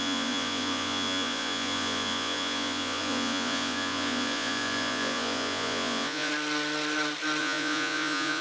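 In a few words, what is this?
angle grinder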